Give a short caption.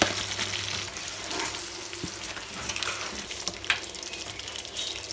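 Tomato sauce simmering faintly in a nonstick skillet while fresh spinach is stirred into it with a spatula, with a few light clicks of the spatula against the pan.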